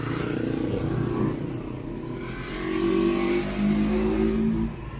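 A motor vehicle engine running. A low rumble is there throughout, and an engine tone grows louder about three seconds in, then drops away shortly before the end.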